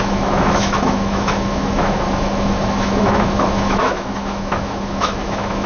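Clicks and knocks of kitchen items being handled over a loud steady hum, with a sharper knock about four seconds in.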